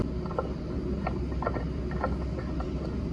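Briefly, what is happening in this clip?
Steel machine parts handled and fitted by hand on a steel bench block: a few sharp metal clicks.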